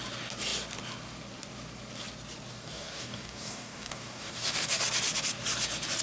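Light green water-soluble crayon scratching across journal paper in short upward strokes. It is faint at first, then becomes a quick, dense run of strokes from a little past halfway.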